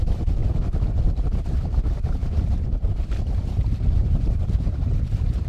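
Wind buffeting the microphone in a steady low rumble on the deck of a schooner under sail in a westerly breeze, with the wash of the sea underneath.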